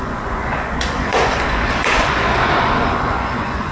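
Two light knocks, a little under a second apart, as kitchen containers (a glass bowl and a plastic tub) are moved and set down on a stone countertop, over quiet room tone.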